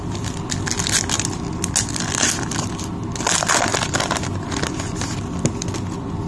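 Foil wrapper of a Panini Legacy football card pack torn open and crinkled by hand, in crackling bursts, loudest about three and a half seconds in.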